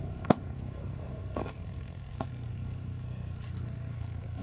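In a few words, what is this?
motor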